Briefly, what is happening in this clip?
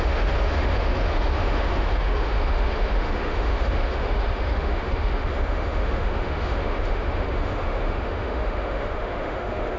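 Airbus A320-200 jet engines running at taxi power.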